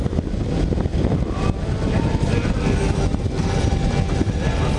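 Motorcycle riding at cruising speed: a steady low rumble of engine and road noise mixed with wind buffeting the microphone.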